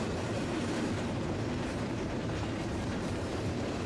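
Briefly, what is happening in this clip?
Union Pacific double-stack container freight train passing: a steady loud rumble and clatter of steel wheels on the rails, with scattered clicks.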